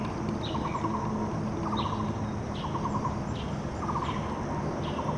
水上巷, 埔里鎮桃米里, Nantou County - Bird and Traffic Sound
Faced with bamboo valley below, Bird sounds, Traffic Sound
Zoom H2n MS+XY